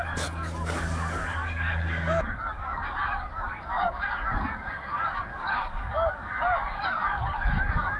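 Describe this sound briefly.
A large flock of snow geese calling, many high, yelping honks overlapping into a continuous chatter.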